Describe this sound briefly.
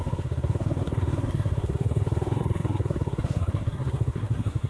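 Motorcycle engine running while riding, its note rising and falling a few times.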